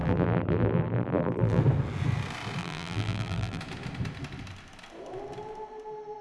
Halloween Werewolf Intro
More spooky Halloween sounds:
Please don't forget to credit TunePocket if you use our sounds. Thank you !
short, spooky, terror, background-sound, dark, scary, drama